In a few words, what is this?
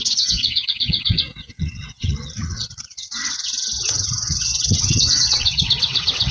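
birds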